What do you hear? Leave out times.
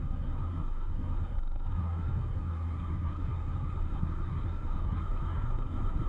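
Suzuki SV650S's 645 cc 90-degree V-twin engine running under way, heard from the bike itself.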